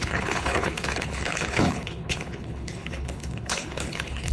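Handling noise from an airsoft tracer unit being screwed onto a 14 mm thread: scratchy rubbing and many small clicks, with one sharper click just under two seconds in.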